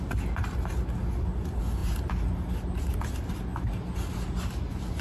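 Wooden stir stick scraping and dabbing JB Weld two-part epoxy as it is mixed on a piece of card: a soft scratchy sound with a few small clicks, over a low steady hum.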